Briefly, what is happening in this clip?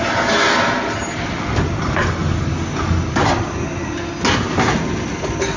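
Sheet-metal duct-making machinery running with a steady hum, broken by about a dozen sharp, irregular metallic clanks and bangs of galvanized steel sheet and duct sections.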